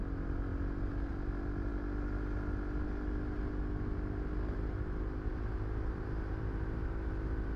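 1992 Honda Africa Twin's carbureted V-twin engine running hard at speed under heavy throttle, heard with steady wind rush over the microphone.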